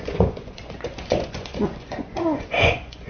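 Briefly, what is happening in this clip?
Small white puppies playing with a plastic bin bag on a wooden floor: scattered patter and clicks of paws.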